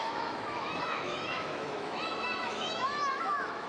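Young children playing and calling out, high-pitched voices rising and falling over a steady hubbub of other voices.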